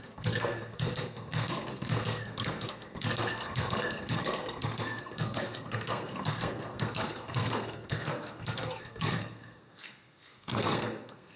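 Speed bag being punched in a fast, even rhythm, the bag rattling against its rebound platform. The rhythm stops about three-quarters of the way through, followed by a few scattered knocks and one louder knock.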